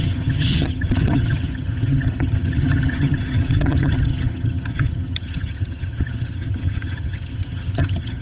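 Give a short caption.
Mountain bike descending fast on a dirt trail: tyres rumbling over the ground, with frequent knocks and rattles of the bike over bumps.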